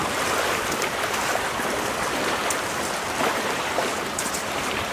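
Small waves lapping and splashing at the edge of a shallow bay: a steady wash of water, with a few sharper splashes in the second half.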